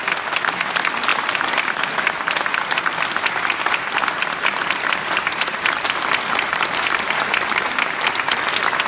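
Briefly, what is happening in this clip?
Audience applauding: a dense, steady clapping of many hands with no break.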